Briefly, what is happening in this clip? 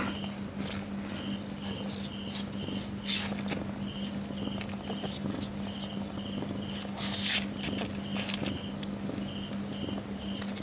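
A mother cat purring steadily while her newborn kittens nurse.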